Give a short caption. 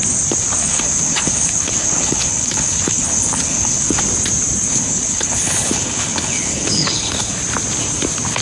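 A toddler's sneakers tapping and scuffing on concrete as he pushes a balance bike along with his feet, an irregular run of soft footsteps. A steady high insect buzz runs underneath.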